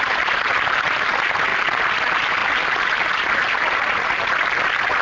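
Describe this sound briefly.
Audience applauding steadily.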